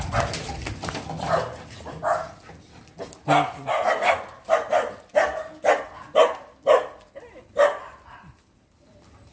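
A dog barking repeatedly, about two barks a second, then stopping about eight and a half seconds in.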